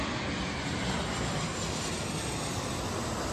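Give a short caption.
Twin-engine jet airliner passing low overhead on its approach into San Diego, the engine and air noise of a loud, steady rumble.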